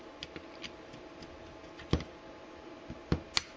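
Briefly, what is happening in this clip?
Metal clicks and snaps of a 1911 pistol's parts being handled and fitted back together.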